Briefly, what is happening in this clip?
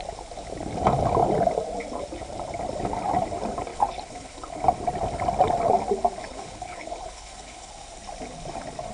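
Underwater sound picked up by a submerged camera in its waterproof housing.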